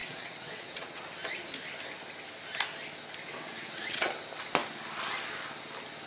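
A few sharp clicks and knocks of gloved hands handling a model engine buggy and its radio transmitter, the loudest a little under 3 seconds in and near 5 seconds; the engine is not running. Faint short falling chirps sound in the background.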